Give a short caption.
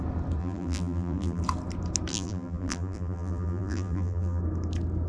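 Eurasian tree sparrows pecking and cracking seed in plastic feeding trays close to the microphone: irregular sharp clicks and crunches of beaks on seed and plastic.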